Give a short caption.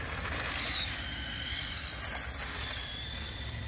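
Small brushed electric motor of a battery-powered RC go-kart running, its high whine rising and falling again and again as the kart speeds up and slows down.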